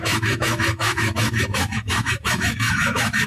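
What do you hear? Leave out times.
A blade worked quickly back and forth on a green bamboo pole, cutting it down into a short piece.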